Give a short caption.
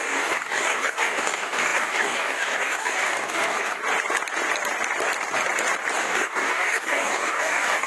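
Audience applauding in a hall.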